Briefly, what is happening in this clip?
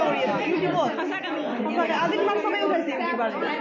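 Several women talking over one another in lively, overlapping conversation.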